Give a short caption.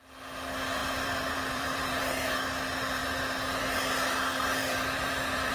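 Professional heat gun running steadily: an even rush of hot air with a steady low hum underneath. It is aimed close to a vinyl dealer decal on car paint, softening the adhesive so the decal peels off in one piece.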